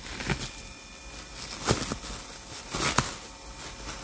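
Cellophane being nosed and pawed by a dog: four short, sharp plastic crinkles about a second apart, the last the loudest.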